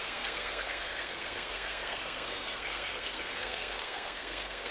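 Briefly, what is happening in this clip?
Soft forest ambience of insects and birds.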